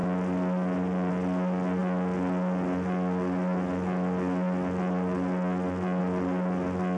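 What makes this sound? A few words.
propeller aircraft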